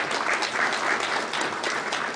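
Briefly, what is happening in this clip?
Congregation applauding: many separate hand claps that start abruptly and keep up densely.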